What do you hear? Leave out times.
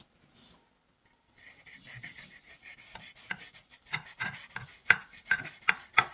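Kitchen knife sawing through a baked loaf cake and its browned crust on a plate.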